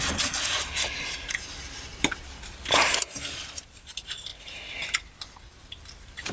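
Light metallic clicks and scrapes of hand work on top of a Skoda Felicia gearbox as a small spring is unhooked, with a louder scrape about two and a half seconds in.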